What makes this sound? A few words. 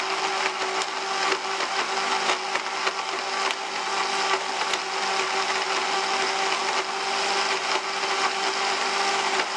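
blender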